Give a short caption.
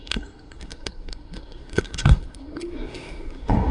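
Close handling noises while a hook is worked out of a spotted bass's mouth with pliers.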